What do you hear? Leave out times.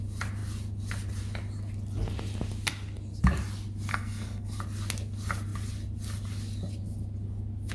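Wooden rolling pin rolling out yeast dough on a floured countertop: irregular soft knocks and thumps as the pin and dough are pressed and shifted, a few of them sharper.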